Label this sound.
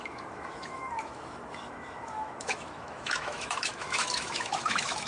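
dripping water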